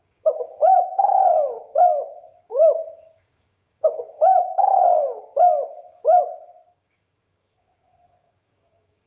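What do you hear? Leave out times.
Spotted dove (tekukur) cooing in four phrases. Each phrase has about four coos.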